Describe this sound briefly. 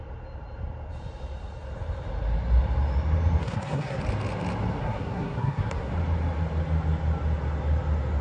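Class 156 diesel multiple unit pulling away and passing close by.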